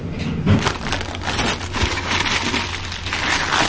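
Clear plastic bags and foam packing sheet crinkling and rustling in irregular bursts as bagged case panels are handled.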